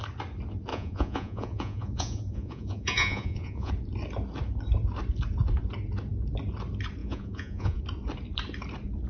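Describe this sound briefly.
Close-miked chewing and crunching of a crisp cucumber spear and soft stir-fried instant noodles (pancit canton), with many small wet mouth clicks.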